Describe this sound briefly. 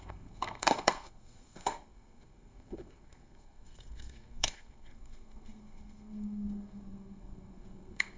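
Scattered light clicks, taps and scratchy rubbing from hands handling small tools and parts on a workbench, over a faint steady hum.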